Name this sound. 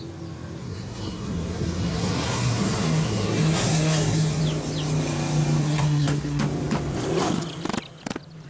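vehicle engine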